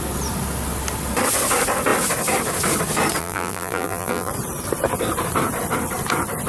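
Dog panting quickly and rhythmically close by, about four or five breaths a second, starting about a second in and easing off later, with a single sharp click near the end.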